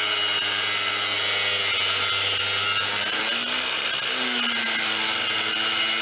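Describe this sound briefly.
Angle grinder with a thin cutoff wheel cutting through leaf-spring steel, its motor tone dipping in pitch a few times as the wheel bites.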